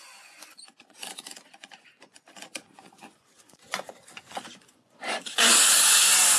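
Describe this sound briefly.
Sliding compound miter saw making five crosscuts through a wooden block.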